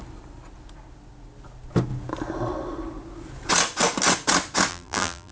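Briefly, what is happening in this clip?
Cordless drill driver driving in the fixing screws of a wall-mounted enclosure, in four short bursts of rapid clicks.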